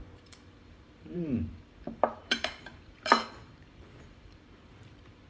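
A metal spoon and a ceramic bowl clinking against the plates on a table as the bowl is set down. There are a few sharp clinks about two to three seconds in, and the last is the loudest.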